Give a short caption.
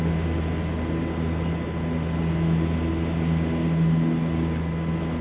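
Long, steady breaths blown into a smouldering bundle of dead dry bracken around a char cloth ember, to coax it into flame.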